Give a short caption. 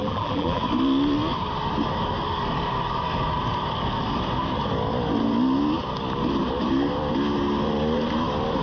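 Off-road dirt bike engine revving up and down as the throttle is opened and closed over and over on a rough trail.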